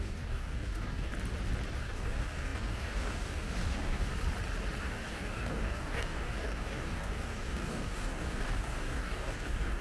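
Steady rain falling, an even hiss with scattered ticks of drops, over a constant low rumble; one sharper tick about six seconds in.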